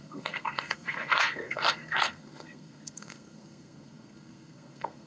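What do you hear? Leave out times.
Small wet mouth noises and light clicks as bourbon is tasted from a glass.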